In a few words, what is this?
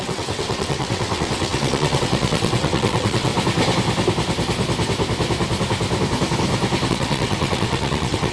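diesel locomotive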